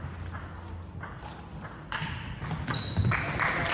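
Table tennis balls clicking at an irregular pace, bouncing off tables and bats, in a large sports hall.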